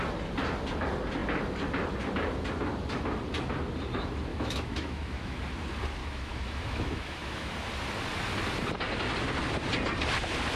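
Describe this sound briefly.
Log-flume boat ride, heard from on board.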